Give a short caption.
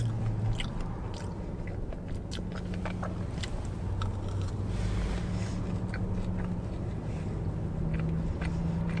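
A person chewing crispy fried chicken nuggets close to the microphone, with many sharp crunches spread through the chewing.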